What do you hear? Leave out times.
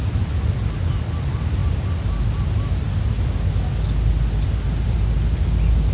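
Wind rumbling on the microphone in open country.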